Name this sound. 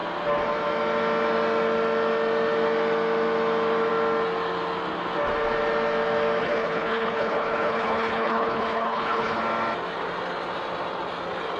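boring mill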